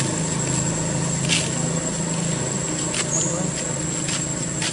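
Outdoor ambience: a steady high-pitched insect drone over a faint low murmur of indistinct distant voices, with a few sharp clicks.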